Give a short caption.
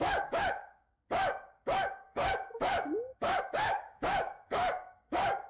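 A man barking loudly like a dog: about twenty short barks, many in quick pairs, each falling in pitch.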